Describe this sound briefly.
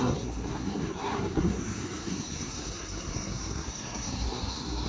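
Vehicle engines and traffic on a street.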